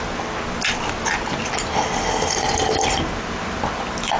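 A person gulping a drink from a plastic cup: wet swallowing and slurping sounds, with a few short sharp clicks.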